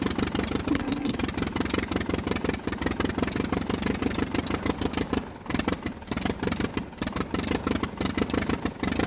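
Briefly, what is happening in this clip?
Homemade remote-control model tractor running under its motor, a fast, steady, engine-like clatter, easing off briefly a few times.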